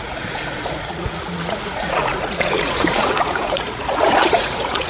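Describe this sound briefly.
Feet wading and splashing through a shallow rocky stream, with water running over the stones.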